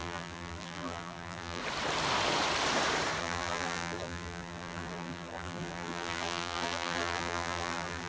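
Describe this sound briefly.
Small waves breaking on a sandy beach and washing up the sand.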